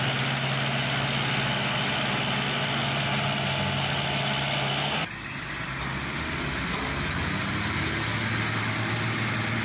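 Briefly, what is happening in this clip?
Fendt and Zetor tractor diesel engines running hard under load as they pull a stuck truck out of the mud.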